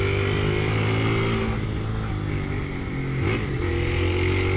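Small motorbike engine running under throttle on the move, its pitch slowly rising, dipping briefly about three and a half seconds in, then climbing again.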